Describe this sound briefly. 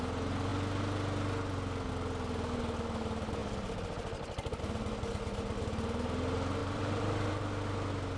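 Walk-behind lawn mower's small single-cylinder engine running and surging.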